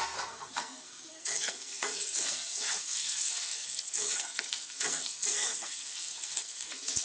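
Sliced onion, carrot and capsicum sizzling in oil in a steel kadai, stirred and tossed with a spatula in short scraping strokes; the hiss grows louder about a second in.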